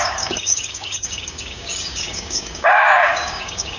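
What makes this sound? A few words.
muntjac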